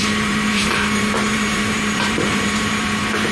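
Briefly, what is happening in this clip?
3018 CNC router's X-axis stepper motor driving the carriage along at a steady 500 mm/min feed, a steady low hum, with a few light clicks over it. It is a 100 mm test move to check the steps-per-millimetre setting.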